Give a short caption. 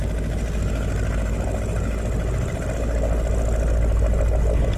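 Small boat's motor running at low cruising speed.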